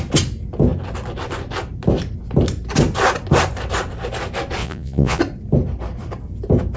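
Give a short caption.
Palette knife spreading and scraping thick oil paint across a canvas.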